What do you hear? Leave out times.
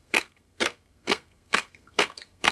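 Close-miked mouth chewing a mouthful of small fish roe.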